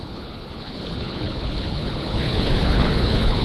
午沙港, Beigan Township - Small port
Small port, Small village, Sound of the waves